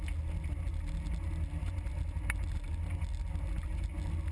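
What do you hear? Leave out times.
Suzuki Samurai 4x4 driving slowly along a rough dirt trail: a low, steady engine rumble with jostling from the bumpy ground, picked up by a vehicle-mounted GoPro.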